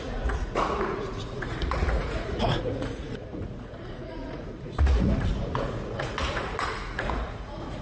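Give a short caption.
Table tennis ball clicking back and forth off the bats, one faced with medium pimples and one with anti-spin rubber, and off the table in a rapid, irregular run of rallies, echoing in a large sports hall.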